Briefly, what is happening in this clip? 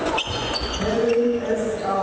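Table tennis balls clicking off bats and tables in a reverberant sports hall with several tables in play, over a hubbub of voices.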